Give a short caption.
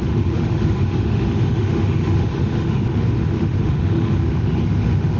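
Case excavator's diesel engine running steadily, heard from inside the cab, with a faint steady whine over the low rumble as the boom lowers a heavy boulder into a trailer.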